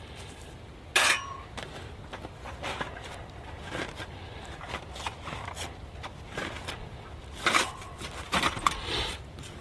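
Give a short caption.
Stainless-steel UCO Flatpack grill being handled and slid into its canvas sleeve: scattered light metal clinks and rattles of its folded plates and grate, with a few sharper clicks.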